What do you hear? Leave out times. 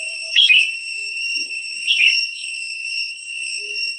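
Red-whiskered bulbul calling.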